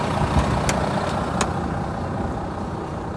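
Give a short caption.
Volvo FM450 truck's 13-litre six-cylinder diesel idling steadily, with a few knocks along the way.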